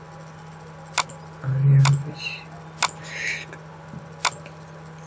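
Four sharp computer mouse clicks, roughly a second apart, over a faint steady electrical hum, with a brief louder low hum about two seconds in.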